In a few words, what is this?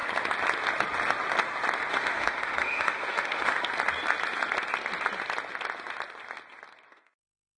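applause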